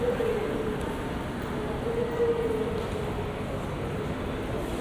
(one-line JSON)
{"title": "Bolonia, Włochy - Announce trains", "date": "2016-12-14 12:41:00", "description": "Announce trains ( binaural)", "latitude": "44.51", "longitude": "11.34", "altitude": "47", "timezone": "GMT+1"}